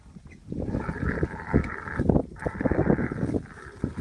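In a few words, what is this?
antelope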